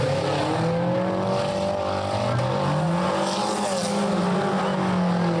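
Several four-cylinder demolition derby cars' engines revving, their pitches rising and falling against one another as the cars accelerate and reverse.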